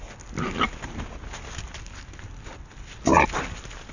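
Wild boar grunting twice at close range, a short grunt about a second in and a louder one near the end, over the faint steady hiss of a trail camera's microphone.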